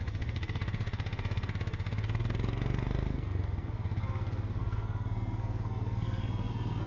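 Motorcycle engine running steadily while riding along the highway, heard from on the bike. Its pitch rises briefly around two and a half seconds in.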